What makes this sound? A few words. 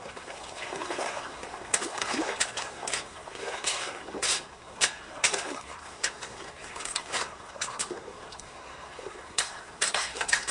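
wood stove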